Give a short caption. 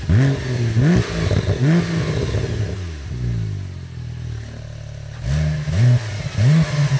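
Twin-turbo flat-six of a Techart GT Street R (Porsche 911 Turbo-based) being free-revved while standing, in a quick series of short throttle blips that rise sharply and fall back, with pops and crackles from the exhaust as the revs drop.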